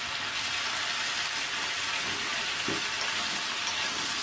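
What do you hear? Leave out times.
Sliced pork, potatoes, onion and carrot sizzling in hot oil in a pot while being stirred with chopsticks: a steady frying hiss with small clicks and pops now and then.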